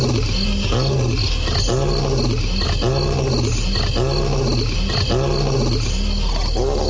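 Male lion roaring: a long run of deep grunting calls at an even pace, about three every two seconds.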